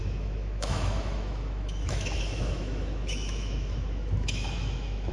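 Badminton rackets striking a shuttlecock back and forth in a doubles rally: about five sharp, ringing hits, roughly one a second, in a large echoing hall. A couple of heavier thuds near the end.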